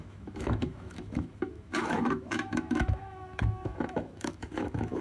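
Plastic shrink-wrap on a metal Pokémon card tin being slit with a knife and peeled: irregular crackling and clicks, denser from about two seconds in, with a few knocks of the tin being handled.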